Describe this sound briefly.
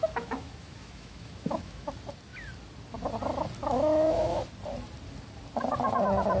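Roosters clucking in several bursts.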